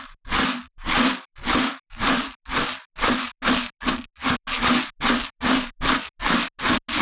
Sound effects > Objects / House appliances
Some rice being shook in a plastic container, originally used as a base for the sound of a locomotive